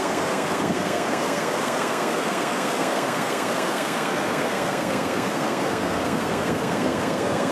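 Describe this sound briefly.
Ocean surf: head-high waves breaking and white water washing in to the shore, a steady rushing noise.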